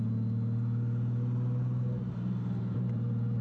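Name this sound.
car engine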